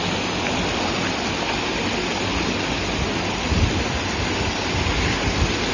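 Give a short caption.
Fast-flowing floodwater of a swollen river rushing past a concrete weir, a steady rushing noise.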